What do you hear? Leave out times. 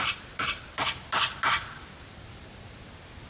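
A hammer driving nails into a wooden crossbeam.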